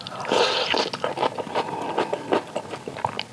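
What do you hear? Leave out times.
Close-miked eating: a person chewing mouthfuls of rice and dal eaten by hand, heard as a dense, irregular run of short mouth clicks.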